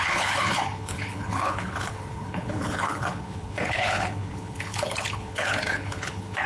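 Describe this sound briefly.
Steel ladle stirring and scraping around an aluminium kadai of hot milk, dissolving sugar, in stretches of scraping with a few sharp clinks of metal on metal later on.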